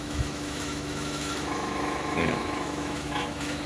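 Electric desk fans running with a steady motor hum, powered from a motorcycle battery through an inverter.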